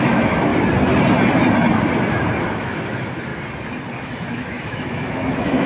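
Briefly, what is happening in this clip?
Jodhpur Express passenger train running through the station at under 70 km/h. The rumble and clatter of the coaches passing close by swell and ease several times.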